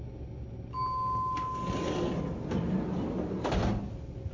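Lift call button beeping once when pressed, over a low steady hum. A swelling rush of noise follows, then a heavy clunk about three and a half seconds in, typical of a lift arriving.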